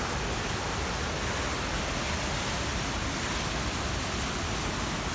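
Niagara River rapids rushing over the brink of Niagara Falls: a steady, unbroken noise of fast water.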